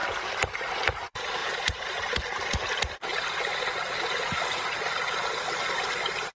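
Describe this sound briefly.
Shallow stream water rushing over rocks, in a run of short cut-together clips.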